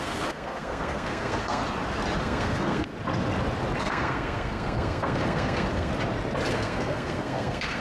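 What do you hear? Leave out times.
Steady outdoor street ambience.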